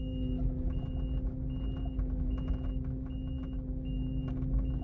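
Tri-axle dump truck's reversing alarm beeping about once a second as the truck backs up, over the steady hum of an engine running.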